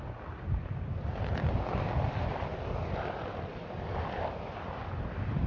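Bell H-1 family military helicopter running on the ground with its rotor turning: a steady, low rumble of rotor and turbine noise.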